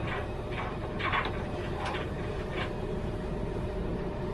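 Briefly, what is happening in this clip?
Tram running slowly: a steady low rumble with a constant motor whine, and scattered short clicks and knocks from the running gear.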